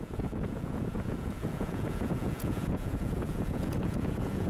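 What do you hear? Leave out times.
Wind rushing and buffeting on the microphone through an open window of a moving car, with the car's road and engine noise underneath, loud and steady.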